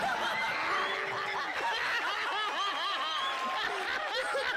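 A group of people laughing loudly, many overlapping voices in quick rising-and-falling bursts of laughter.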